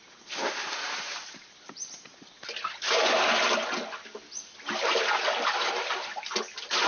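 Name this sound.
water pouring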